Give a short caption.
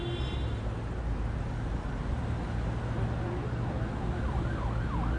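Street ambience with a steady low rumble of traffic.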